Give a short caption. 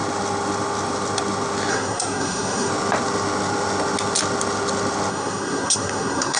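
Light, irregular metal clicks and taps as a micrometer is handled against a lathe boring bar to set the tool tip.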